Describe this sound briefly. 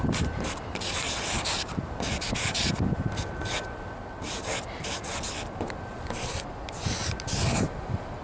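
Felt-tip paint marker dragged across a smooth, hard surface, scraping in quick, irregular strokes of different lengths as tags are written.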